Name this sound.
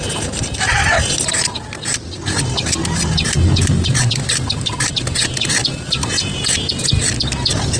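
knife scraping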